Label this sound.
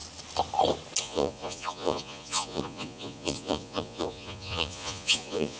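chewing food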